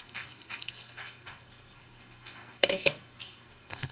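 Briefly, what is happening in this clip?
Scattered knocks and clicks of kitchen handling around a stainless steel mixing bowl.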